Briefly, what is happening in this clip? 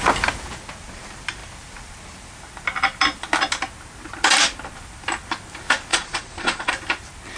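Scattered small metallic clicks and taps of bolts, spacers and the wheelie-bar bracket being handled as the bolts are started by hand.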